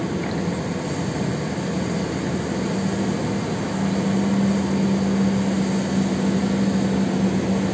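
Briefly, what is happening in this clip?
Big diesel engines of a Hitachi EX2500 mining excavator and a Komatsu HD785 haul truck running steadily during loading.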